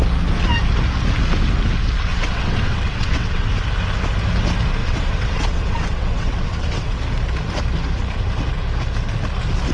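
Steady low rumble of the 2011 Ford F250 service truck's engine idling, mixed with wind buffeting the microphone, with scattered light crunching footsteps on frozen snow and mud.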